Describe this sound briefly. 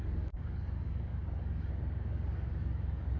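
Steady low rumble of vehicle engines and traffic.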